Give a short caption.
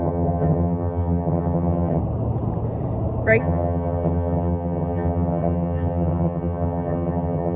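Steady low outdoor background rumble with a faint steady hum.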